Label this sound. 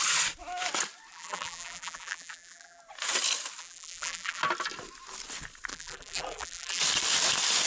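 sieve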